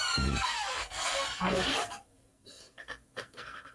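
A man laughing breathily, a high-pitched sound that falls in pitch over about two seconds, with a short 'mm-hmm' about half a second in. After it come a few faint clicks.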